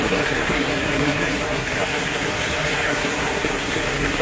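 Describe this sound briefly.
Paramotor engine and propeller running steadily in flight, a constant hum under the rush of wind.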